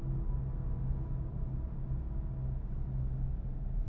from/behind window, Mladinska, Maribor, Slovenia - streets cleaner
streets cleaner with strong collateral resonance effect
7 November 2012